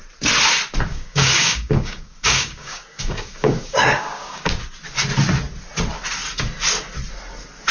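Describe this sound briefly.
Repeated wooden knocks and thunks of old floorboards being prised up with a long pry bar.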